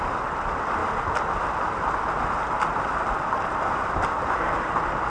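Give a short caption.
Splashing and churning water from a swimmer's freestyle stroke, a steady rush of water noise.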